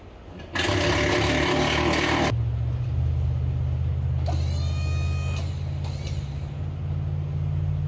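An impact wrench running in a burst of about two seconds, starting about half a second in, then a low steady motor drone for the rest of the time, with a short rising squeal about four and a half seconds in.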